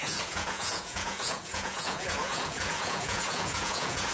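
Century-old Kromhout hot-bulb marine engine running with an even beat of knocks, about four to five a second.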